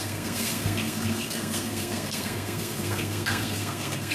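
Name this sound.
ladle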